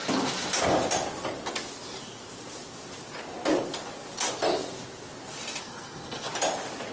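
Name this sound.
hand tools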